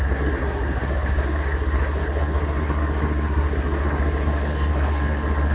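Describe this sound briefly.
Canadian Pacific GE ES44AC diesel locomotive passing close by.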